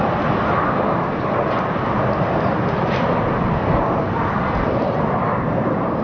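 Boeing 787-9 airliner's Rolls-Royce Trent 1000 jet engines running at taxi power, a steady, even rumbling hiss.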